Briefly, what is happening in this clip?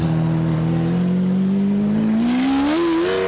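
Lamborghini Aventador's V12 engine.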